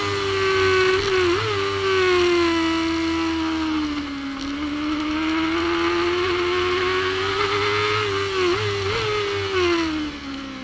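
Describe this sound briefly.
Supersport racing motorcycle engine heard onboard at full throttle. The rider shuts off and changes down through the gears.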